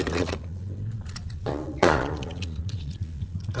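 Die-cast toy cars clattering against each other and a metal basin as a hand rummages through them: a few rattling bursts, the loudest about halfway through, amid small clicks.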